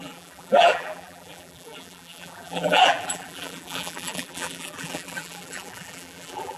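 Dog barking twice during play, two short loud barks about two seconds apart.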